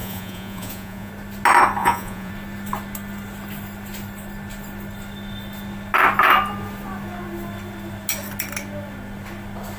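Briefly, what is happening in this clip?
Dishes clinking: small glass bowls knocking against a stainless-steel mixing bowl as ingredients are tipped into flour.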